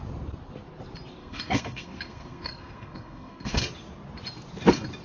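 Three or four short metallic clinks and knocks as chrome tube table legs and their fittings are handled and fitted to the table top, the one about five seconds in the loudest.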